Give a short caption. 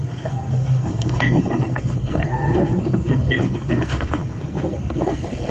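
Hand-cranked coil winding machine turning as enamelled copper wire is wound onto a transformer bobbin's secondary, its gears and turn counter giving faint, irregular clicks and ticks with light rubbing of the wire.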